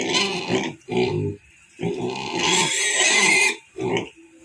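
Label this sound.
pig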